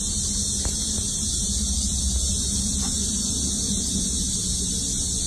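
Steady high-pitched hiss with a low hum underneath, and a faint click about half a second in.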